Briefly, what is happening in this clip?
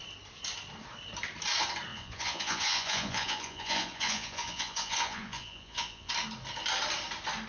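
Irregular metal clicks and rattles of a Yagi TV antenna's mounting clamp being fitted and adjusted on an upright pipe stand.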